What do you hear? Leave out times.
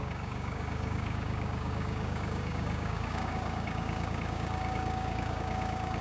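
Ford 1520 tractor's three-cylinder diesel engine running.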